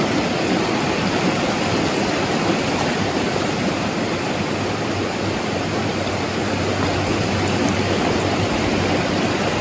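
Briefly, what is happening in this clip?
Rocky stream running over stones in small rapids: a steady, even rush of water.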